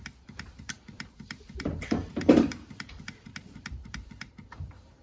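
Rapid clicking of a RiteTemp wall thermostat's button, pressed about three times a second as the cooling setpoint is stepped down to call for cooling. There is a brief louder sound about one and a half seconds in.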